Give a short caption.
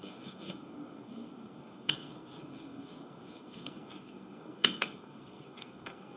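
Rubber brayer rolled back and forth over inked foam printmaking surfaces.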